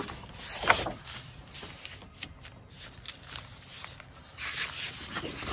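Sheets of patterned scrapbook paper rustling and sliding as they are flipped over and laid down on a desk, with two louder rustles in the first second.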